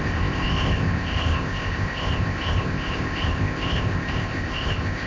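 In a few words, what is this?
mining excavator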